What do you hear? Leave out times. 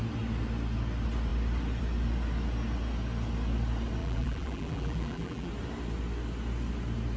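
Tobu Urban Park Line electric train pulling out of the platform.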